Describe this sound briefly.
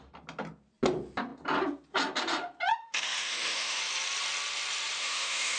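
A hammer strikes a steel pin set through a cleaver's wooden handle, riveting it over a washer.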